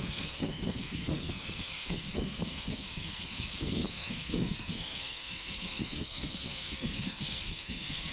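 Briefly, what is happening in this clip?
Steam cleaner wand hissing steadily as it jets steam onto a fabric car seat cover, with a low rumble underneath.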